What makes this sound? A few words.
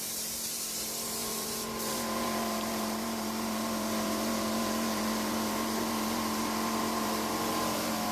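air compressor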